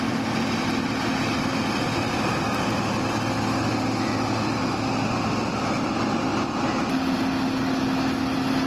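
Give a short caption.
New Holland 8070 combine harvester running steadily while harvesting, a constant engine drone with no letup.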